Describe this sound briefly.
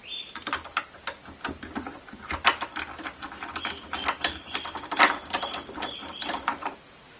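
A screwdriver undoing screws in the plastic water-tank compartment of a Philips espresso machine, with hard plastic parts clicking, scraping and rattling as they are worked loose. The sound comes as three long spells of rapid clicking with short lulls between them.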